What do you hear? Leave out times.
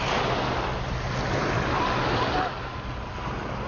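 Sea waves washing onto the beach.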